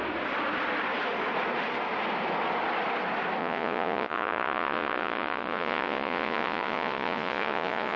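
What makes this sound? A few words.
jet aircraft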